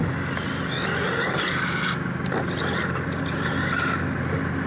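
Radio-controlled scale monster truck driving and sliding on loose dirt, its tyres throwing up dirt, with three sharp knocks in the first three seconds over a steady low hum.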